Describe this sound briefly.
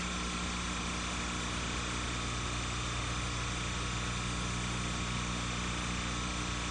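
Steady electrical hum and hiss made of several constant tones, with no sound from the scene itself, since the footage is silent.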